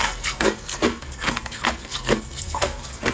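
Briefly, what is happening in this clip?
Hard ice being bitten off a block and chewed, a dense, continuous run of sharp cracks and crunches in the mouth.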